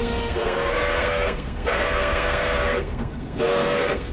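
Steam locomotive whistle blowing three blasts, the last one short, over the steady rumble of the train running on the rails.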